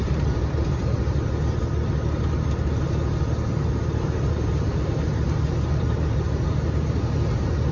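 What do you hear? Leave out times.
Caterpillar 3406E diesel of a Freightliner FLD120, heard from inside the cab while cruising: a steady low drone with road and tyre noise.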